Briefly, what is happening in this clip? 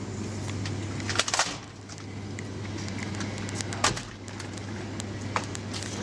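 Supermarket ambience: a steady low electrical hum with scattered clicks, knocks and rustling from handling and walking.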